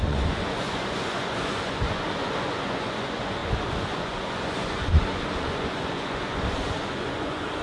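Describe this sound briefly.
Steady rush of wind and sea wash around a ship underway, with wind buffeting the microphone.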